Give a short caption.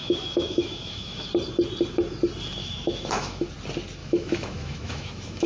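Marker pen writing on a whiteboard: a string of short, irregular taps as the tip strikes the board.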